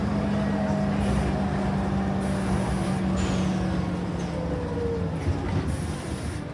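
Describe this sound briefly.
Scania N94UD double-decker bus heard from the upper deck.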